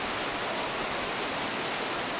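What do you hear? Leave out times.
Fast-flowing stream rushing over rocks: a steady, loud rush of whitewater.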